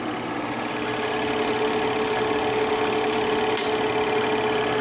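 Bell and Howell 253-AX 8 mm film projector running: its motor and film-advance mechanism whirring with a rapid, even ticking and a steady hum, a little louder from about a second in. A single sharp click sounds a little past the middle.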